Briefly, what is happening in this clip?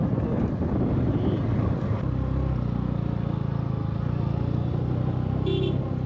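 Motorcycle engine running on a dirt track.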